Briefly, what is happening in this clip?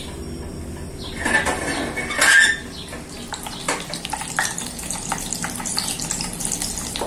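Apple-and-cinnamon batter dumplings frying in a pot of hot oil: steady sizzling with small clinks of metal spoons.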